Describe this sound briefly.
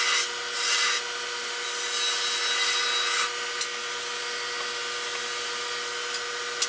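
Wood lathe running with a steady hum while a turning tool cuts a spinning cherry-wood spindle, a hissing scrape that comes and goes in short passes and longer strokes.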